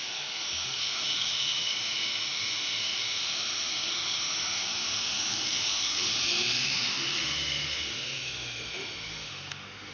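Mercedes-Benz city bus's diesel engine running up close, with a loud high whine over a dense hiss; the whine rises and falls slightly about two-thirds of the way through, while a low engine hum grows stronger.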